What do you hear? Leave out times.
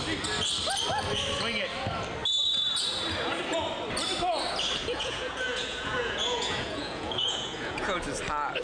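A basketball dribbling on a hardwood gym floor during play, with many voices from players and spectators echoing in a large gym.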